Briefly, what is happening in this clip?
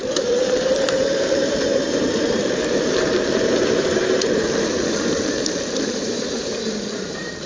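Bafang BBS02 750-watt mid-drive motor whining as the e-bike is ridden, over wind and tyre noise.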